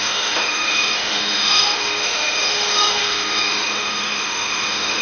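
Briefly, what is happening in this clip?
Old cast-iron sawmill saw running with a steady hum while planks are fed through it, the blade cutting wood with a continuous rasping hiss.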